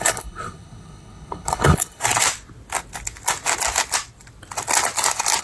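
Dayan Tengyun V2 M magnetic 3x3 speedcube being turned fast, a quick, uneven run of plastic clicks and clacks, with a short pause about half a second in.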